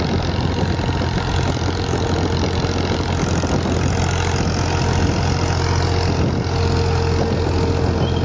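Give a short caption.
A farm tractor's diesel engine running at a steady pace as it pulls a seed drill through ploughed soil.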